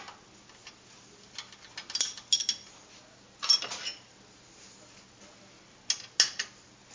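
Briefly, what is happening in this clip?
Metal-on-metal clinks from hands handling parts and tools on a metal lathe. Sharp clinks come in a few small clusters, with quiet stretches between.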